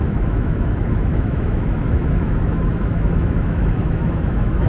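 Steady outdoor background rumble, heaviest in the low end, with no distinct voices or sudden sounds.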